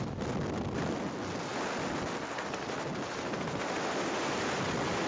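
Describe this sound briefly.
Loud, steady wind rushing and buffeting over a skydiver's camera microphone in the air.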